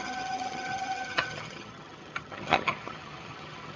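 Technics SL-PG300 CD player mechanism: a faint steady whine stops with a click about one and a half seconds in. A few sharp clicks follow as the disc drawer opens.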